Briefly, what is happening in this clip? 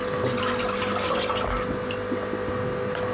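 Milk pouring in a steady stream from a jug into a wide metal karahi, splashing into the milk already in the pan, with a few small ticks.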